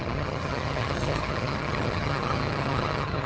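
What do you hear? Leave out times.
Steady rumble of street traffic, with a heavy vehicle's engine running in it.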